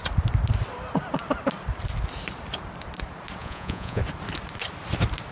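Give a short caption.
A wood campfire crackling, with sharp irregular pops and snaps.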